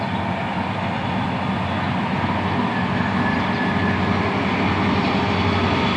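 Diesel locomotives of an approaching loaded freight train, led by an AC44C6M and an SD70ACC, heard from a distance as a steady low engine drone that slowly grows louder.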